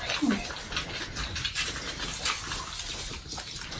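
A newborn animal's short, low cry about half a second in, over faint clicking and smacking from babies suckling at feeding bottles.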